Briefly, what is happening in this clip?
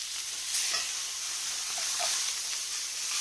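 Rib steak searing in a hot cast-iron skillet with garlic: a steady sizzle with a few sharp pops.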